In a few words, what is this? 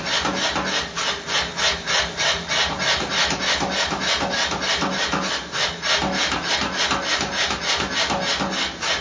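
power hammer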